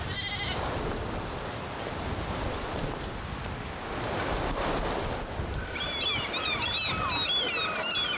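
A sheep or goat of the flock gives one short, high bleat about half a second in. From about six seconds, quick high chirps repeat over a steady high tone.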